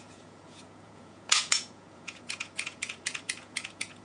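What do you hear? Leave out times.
Walther P99 P.A.K. blank-firing pistol being handled.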